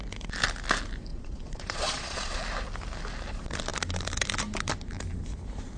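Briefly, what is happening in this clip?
Hands squeezing and crumbling soft gym chalk blocks packed in cornstarch: a run of uneven crunching and squeaky crushing of the powder and chalk.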